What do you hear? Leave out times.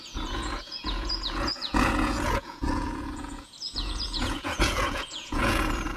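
Asiatic black bear calling in short, loud, repeated roars, in two bouts, with a bird chirping rapidly in the gap between them.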